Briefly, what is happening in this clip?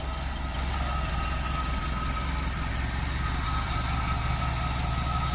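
Vehicle engines idling close by: a steady low hum.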